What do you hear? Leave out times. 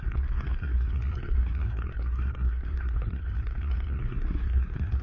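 Motorcycle riding at road speed: a steady engine note under heavy wind rumble on the bike-mounted camera's microphone.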